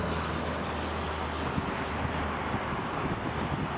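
Steady rushing noise of road traffic and wind, with a low hum that breaks up about two seconds in.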